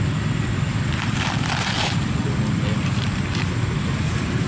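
A short burst of rustling and crackling, like grass and leaves being handled, about a second in, over a steady low rumble.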